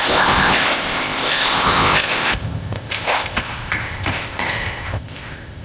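Steel roll-up door rattling as it is raised by its hand chain. The rattling stops about two and a half seconds in, and a series of about seven sharp clicks follows as wall rocker switches are flipped, over a low hum.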